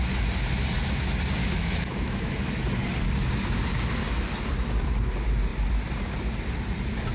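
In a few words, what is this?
rain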